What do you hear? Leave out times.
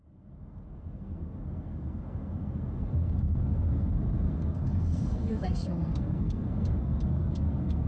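Road and engine noise inside a moving car's cabin.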